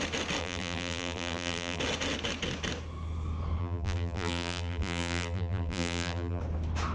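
Tool work at a strut spring compressor: a pneumatic impact wrench stops at the start, then rapid ratchet-like clicking runs for about three seconds, followed by several short bursts of noise. A steady low hum lies underneath.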